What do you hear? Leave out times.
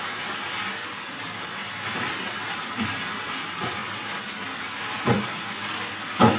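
Chicken and vegetables frying in oil in a nonstick pan, a steady sizzling hiss.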